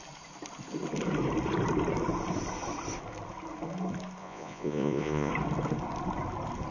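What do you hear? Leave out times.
Scuba diver breathing through a regulator underwater: a short hiss on each inhale.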